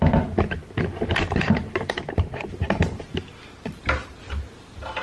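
Irregular run of sharp clicks and knocks from handling things at an under-sink cabinet: plastic toiletry bottles and containers being moved and the camera being handled and repositioned. The clicks come thick and fast at first and thin out after about four seconds.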